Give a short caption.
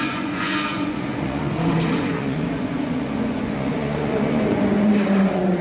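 Race cars passing at speed one after another, about six of them. Each engine note falls in pitch as the car goes by, and the passes overlap into a continuous racket.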